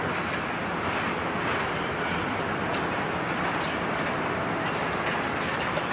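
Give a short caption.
Steady, even rushing noise of an engine assembly hall, with no clear tone or rhythm.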